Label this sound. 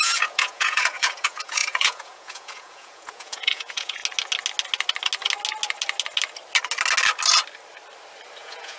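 cordless drill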